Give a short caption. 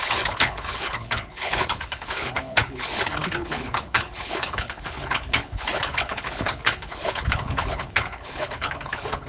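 Hand-cranked flywheel chaff cutter chopping green fodder.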